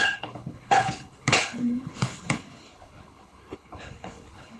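Plastic parts of a spin mop bucket being handled and the lock clip fitted: several sharp, separate plastic clicks and knocks, the loudest near the end.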